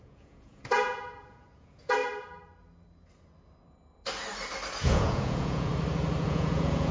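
Dodge Durango R/T's horn chirps twice, then its starter cranks and the 5.7 HEMI V8 fires up and runs steadily.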